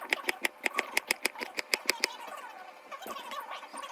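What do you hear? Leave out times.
Chef's knife chopping cucumber on a cutting board.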